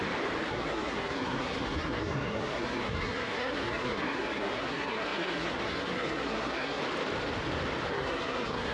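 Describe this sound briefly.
Steady rush of a flowing creek.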